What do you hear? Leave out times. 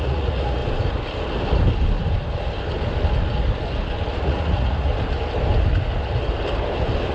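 Wind rushing over the microphone and road noise from riding a bicycle fast through city traffic, a steady loud rumble throughout.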